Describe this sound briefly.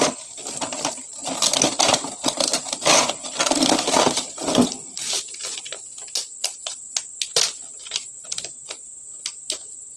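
Steady high-pitched insect trill, typical of crickets.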